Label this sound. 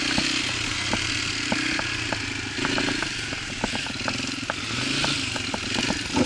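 dirt bike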